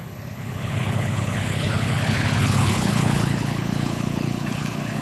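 Wind rushing over the microphone of a moving motorbike, with the bike's engine running underneath. It grows louder about half a second in as the bike gets going.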